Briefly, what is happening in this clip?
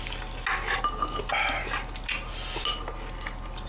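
Eating sounds: chopsticks and a wooden spoon clicking against dishes, with small wet mouth sounds scattered throughout, over a steady low hum.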